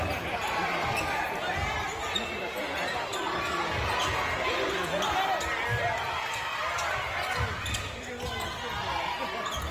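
Basketball dribbled on a hardwood gym floor, a low bounce about once or twice a second. Short sneaker squeaks and a steady babble of spectators' voices echo in the hall.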